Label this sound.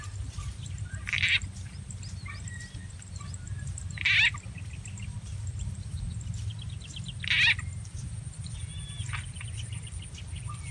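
frog call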